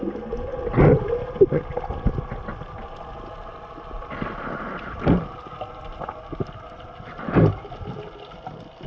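Underwater sound of a freediving spearfisher descending: a steady rush of water against the camera, with three short louder swishes, about half a second in, midway, and about three-quarters of the way through.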